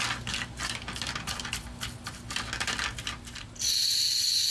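A small brush scrubs a carburetor part in a little jar of solvent, with quick scratchy strokes for about three seconds. Near the end, an aerosol cleaner is sprayed through its straw onto the lawn mower's carburetor body, a loud steady hiss lasting nearly a second.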